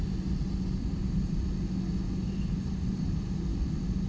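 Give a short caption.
Airliner cabin noise while the plane taxis to the runway: a steady low rumble with a constant hum and a faint high whine from the engines.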